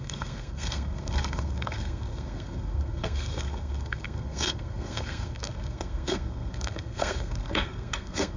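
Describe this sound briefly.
Thick white slime with small foam beads being pressed, kneaded and stretched by hand, giving irregular crackling and popping clicks.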